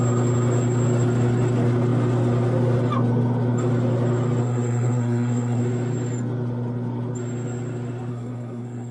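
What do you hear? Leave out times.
Grizzly G9972Z metal lathe running with a steady hum while a 21/32-inch twist drill bores into spinning 6061 aluminium.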